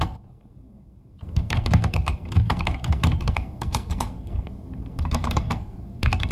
mechanical keyboard typing
Typing with a mechanical keyboard in my room.
keyboard, indoor, computer, mechanical-keyboard, field-recording, typing